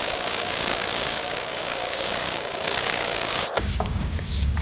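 Sandpaper (180 grit) rubbing over cured JB Weld on a steering knuckle ball, a faint steady scratching that stops abruptly about three and a half seconds in. A few light ticks follow over a low hum.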